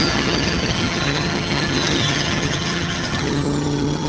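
Heavy farm tractor engines running under load: a loud, rough din with a faint high whine for about three seconds, then a steadier engine drone with a low hum, heard from inside a John Deere tractor's cab.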